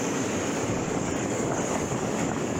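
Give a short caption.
Freight train of tank wagons passing close by.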